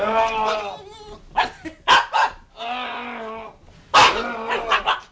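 Small dog barking and growling in short, sharp outbursts, excited by a person's voice droning through a cardboard wrapping-paper tube. The loudest bark comes about three and a half seconds in.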